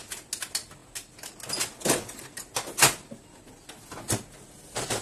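A run of clicks and knocks of plastic and metal as a unit is pushed back into a Canon iR6570 photocopier and its front door is swung shut. The loudest knock comes about three seconds in, with two more near the end as the door closes.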